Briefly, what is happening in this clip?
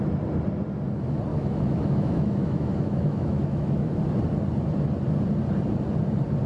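Steady cabin noise of an Embraer ERJ 135 regional jet in flight: the drone of its twin rear-mounted turbofans under the rush of air along the fuselage.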